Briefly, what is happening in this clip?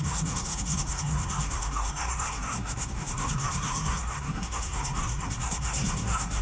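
Felt tip of a Sharpie Cosmic Color permanent marker rubbing back and forth on paper as a shape is filled in with colour. The stroking goes on steadily, with a few short breaks.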